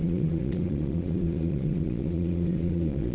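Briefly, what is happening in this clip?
Steady drone inside a jet airliner's cabin during descent: turbofan engine and airflow noise through the fuselage, with a few steady low hum tones.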